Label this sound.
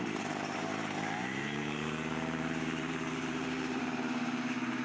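paramotor engine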